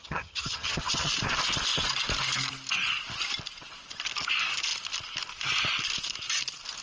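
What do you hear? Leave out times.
Footsteps crunching and scraping on icy, crusted snow, step after step, with a plastic bucket's metal handle rattling as it swings.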